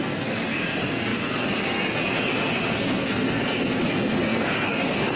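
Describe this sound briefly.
Double-stack intermodal freight train's well cars rolling past: a steady rumble and clatter of steel wheels on the rails, with a faint high wheel squeal that comes and goes.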